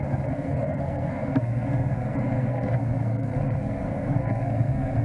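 Off-road SUV's engine running steadily as it drives slowly, heard from inside the cabin, a continuous low hum.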